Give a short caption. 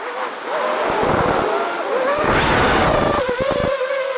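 Quadcopter's electric motors and propellers whining, the pitch wavering up and down with throttle changes. Gusts of wind buffet the onboard microphone several times, as low rumbling bursts.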